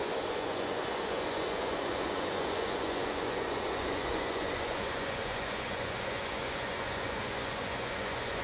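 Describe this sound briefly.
Steady in-flight noise inside a B-52 bomber's crew compartment: jet engines and rushing air.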